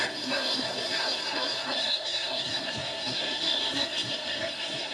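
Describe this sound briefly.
A 12 mm twist drill, reground with its web thinned, cutting into the boiler wrapper plate on a running milling machine. The spindle hums.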